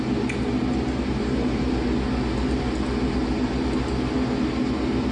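A 28-inch commercial shop fan running at full speed: a steady, even rushing noise with a low hum underneath.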